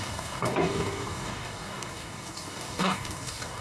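Silicone spatula stirring a thick mixture of sago, banana and coconut milk in a nonstick pot, with two short wet scrapes, about a second in and again about three seconds in.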